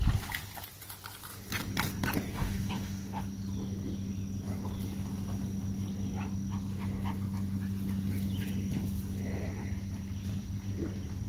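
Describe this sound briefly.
A dog digging and scrabbling in sand.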